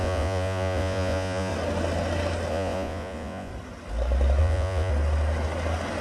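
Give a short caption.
Heavy diesel engine of earthmoving machinery running steadily with a deep rumble.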